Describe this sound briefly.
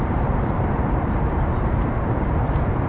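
Steady rushing drone of a Boeing 737 MAX 8's cabin in flight, as heard from a window seat, with a few faint clicks of a spoon against a plastic food tub.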